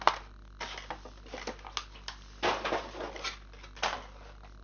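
Light clicks and clatter of hard plastic action figures and their small accessories being handled, with a few soft rustles.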